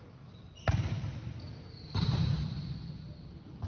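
A volleyball struck with a sharp smack about a second in. About a second later comes a louder thump with a brief high squeak.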